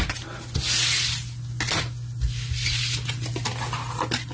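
Mosaic football trading cards being handled on a tabletop: a few sharp taps and clicks, the loudest about two seconds in, with brief rustles around one and three seconds in, over a faint steady low hum.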